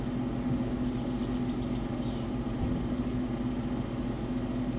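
Steady low hum of a desktop computer running under a heavy rendering load, with one steady low tone through it. A few faint keyboard taps come in the first half.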